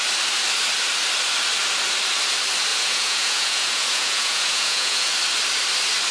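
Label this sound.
stage fountain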